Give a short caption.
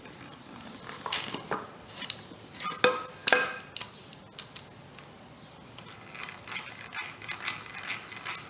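Hand-cranked eggbeater drill turning a small bit into a wooden board to bore a starting hole: its gears whir and click in spells of cranking, with a few short knocks early on.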